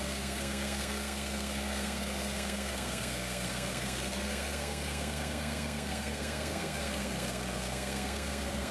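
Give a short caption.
Four-wheel-drive engines running steadily while a bumper-mounted winch hauls a bogged Nissan GU Patrol out of the mud.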